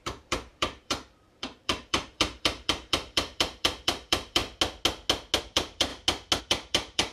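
Hammer tapping a steel roll pin through a punch into the roller pin of an Arctic Cat roller secondary clutch: a long run of quick, even metallic taps. They come about three a second at first, stop briefly just before one and a half seconds in, then go on at about four a second.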